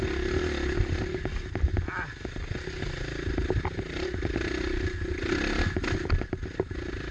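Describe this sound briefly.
KTM 450 XC-F single-cylinder four-stroke dirt bike engine working at low revs up a steep rocky trail, its note rising and falling with the throttle. Tyres and chassis clatter and knock over rocks throughout.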